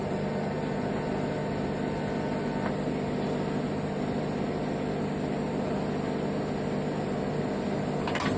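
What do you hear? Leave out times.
Steady electrical hum of a TIG welding machine, with several steady tones, after the arc has gone out.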